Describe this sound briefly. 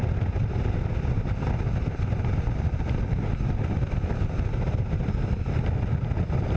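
A Kawasaki motorcycle riding along at steady speed: a steady rumble of wind buffeting the bike-mounted camera's microphone, mixed with the engine.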